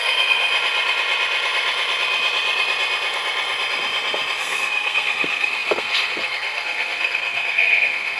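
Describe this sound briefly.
Tsunami sound decoder in a model SD26 diesel locomotive playing an EMD 567D prime mover through its small onboard speaker as the model runs, with several held high tones and almost no bass. A few sharp clicks stand out over it.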